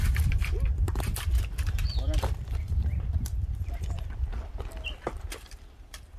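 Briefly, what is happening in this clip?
A long cane pole clicking and knocking against the branches of a guamúchil tree as pods are cut down. A low rumble runs under most of it.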